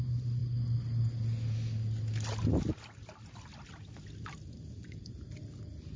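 Water trickling and dripping with small splashes. A low steady hum runs until about three seconds in and stops just after a brief loud noise.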